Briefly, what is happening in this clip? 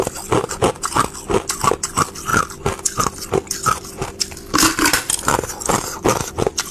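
Thin sheets of clear ice being bitten and chewed close to the microphone: dense, rapid crackling and crunching, with several louder bites.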